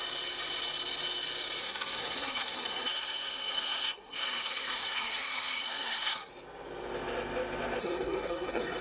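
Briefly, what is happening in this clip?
Benchtop band saw running, its blade cutting a small piece of brass sheet.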